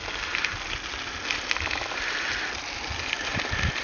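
Bicycle tyres rolling over an unpaved trail surface, a steady rough hiss with a low rumble, with a few small rattles and clicks from the bike about a third of the way in and again near the end.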